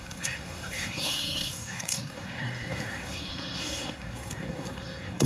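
Two short bird calls about two seconds apart, with a click between them and a sharp knock near the end, a knock on the canoe.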